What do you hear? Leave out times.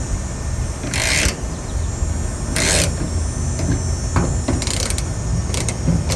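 Brass service valves on a ductless mini-split's outdoor unit being worked open by hand.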